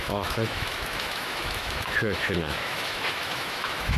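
Steady rain falling, an even hiss with no break.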